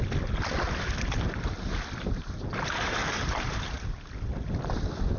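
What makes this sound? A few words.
wind and waves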